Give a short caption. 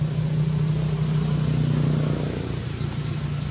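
A steady low engine hum, like a motor vehicle running at idle, swelling and easing slightly in loudness.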